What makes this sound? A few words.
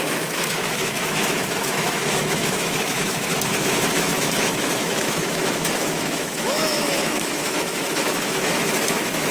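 hail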